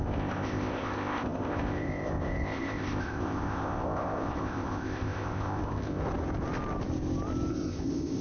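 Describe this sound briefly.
Speedboat's outboard motor running steadily at speed, a constant engine tone under the rush of water and wind buffeting the microphone.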